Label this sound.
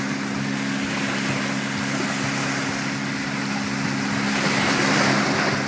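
sea waves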